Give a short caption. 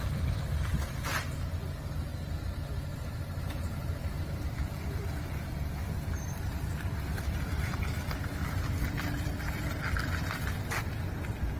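A 1994 Suzuki Carry mini truck's 660 cc three-cylinder engine running as the truck drives around a paved lot, heard from outside with its tyres on the asphalt.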